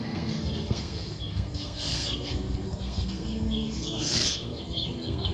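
Young chicks peeping steadily, many short falling cheeps overlapping one another, with two brief rustling noises in the middle.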